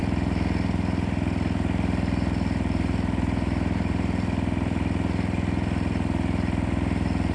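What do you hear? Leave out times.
Engine idling steadily at an even, unchanging pitch.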